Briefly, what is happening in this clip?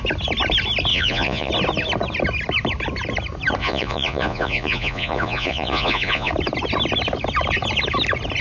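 A flock of young chickens and chicks peeping and cheeping continuously in a dense, high-pitched chorus as they feed on grain.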